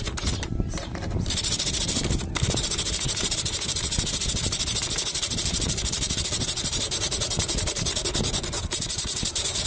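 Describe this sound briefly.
Sandpaper rubbing back and forth on the white plastic palm rest of a laptop, smoothing the ragged edge of a broken hole, a steady scratchy rasp with brief pauses.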